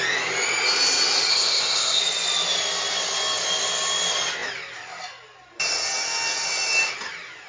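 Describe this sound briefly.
Porter-Cable sliding compound miter saw running and its blade cutting through a wooden board, in four bursts with short gaps between them.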